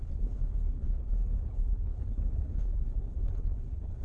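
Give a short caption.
Steady low rumble of a vehicle driving along a dirt road, with a few faint ticks.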